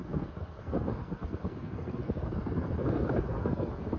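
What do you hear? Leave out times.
Wind buffeting the microphone of a moving car, a loud gusty rush mixed with the car's road noise.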